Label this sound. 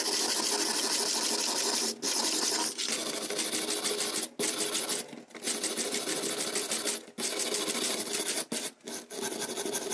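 brush scrubbing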